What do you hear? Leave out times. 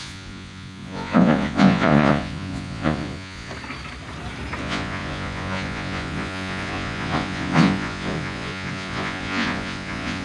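Winch and pulley gear of a homemade cable transport track whirring.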